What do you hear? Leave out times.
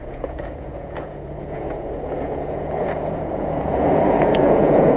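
Jeep Wrangler Rubicon crawling slowly over leaf-covered forest ground.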